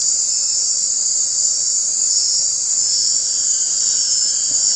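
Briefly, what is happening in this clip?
Dense nocturnal tropical-forest insect chorus: a steady, high-pitched shrill trilling that fills the air.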